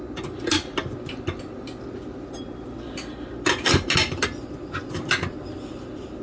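Sharp metal clinks and taps from a 1950 metal coffee percolator's lid and basket cover being handled and set in place: a few single clicks, with a quick cluster of them about three and a half seconds in.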